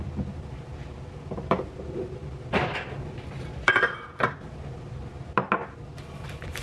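Cartons, eggs, a small glass bottle and a metal cupcake tin being set down one after another on a kitchen countertop: a series of separate light knocks and clinks, with the tin knocking down about three and a half seconds in.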